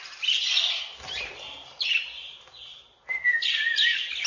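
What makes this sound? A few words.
budgerigar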